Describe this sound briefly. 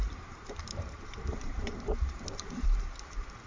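Underwater sound through a submerged camera: a constant scatter of faint sharp clicks and crackles over a steady hiss.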